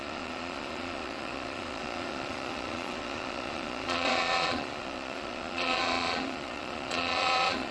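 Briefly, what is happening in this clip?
Kitagawa S1243-28 rotary cylinder running on a test stand.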